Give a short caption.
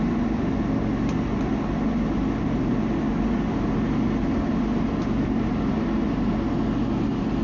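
Fire burning in a wood stove behind its closed glass door.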